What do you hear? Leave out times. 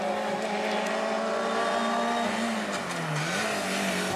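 Race car engines at high revs climbing a hillclimb course, the engine note rising and dropping repeatedly with gear changes and throttle lifts.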